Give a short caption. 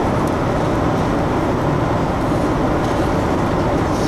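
Steady hum and rumble inside the carriage of a JR Tokaido Line commuter train standing halted after an emergency stop button was pressed, with a few faint ticks.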